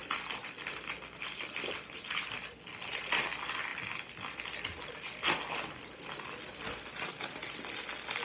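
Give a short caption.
Snack wrapper crinkling as it is handled and opened.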